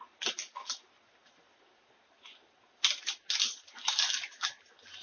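Wooden spatula stirring thick lentil curry in a nonstick pan, scraping and clicking against the pan: a few short scrapes about half a second in, then a quick run of them from about three seconds on.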